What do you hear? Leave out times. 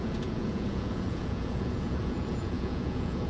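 2008 New Flyer city bus running and driving, heard from inside the passenger cabin: steady engine and road noise.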